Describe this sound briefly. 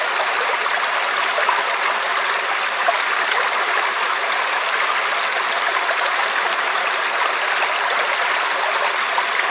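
Steady rushing water, an even hiss-like roar.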